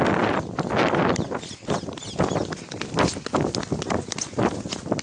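A person running: heavy breathing in repeated gasps, about once or twice a second, with footfalls in between.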